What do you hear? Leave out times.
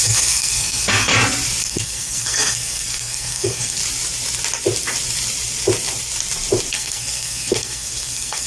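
Pork pieces with ginger and onion sizzling in a stainless steel pot while a wooden spoon stirs them, with scattered clicks of the spoon against the pot.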